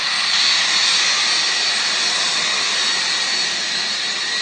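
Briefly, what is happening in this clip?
Boeing 757 turbofan jet engines with a steady high whine over a rushing roar of noise, growing gradually louder.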